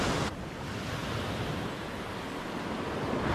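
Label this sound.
ocean waves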